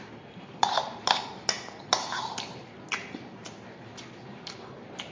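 Close-miked eating sounds: sharp, wet mouth clicks and smacks of chewing, with a metal spoon tapping a ceramic bowl. There are several strong clicks in the first two seconds, then fainter ticks about twice a second.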